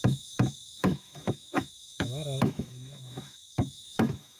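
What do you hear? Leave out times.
About twenty sharp knocks at an uneven pace, like strikes on wood, over a steady high-pitched chorus of night insects.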